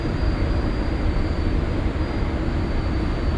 Beitou Station, Taipei City - Walking at the station
Walking at the station, traffic sound, From the station hall to the platform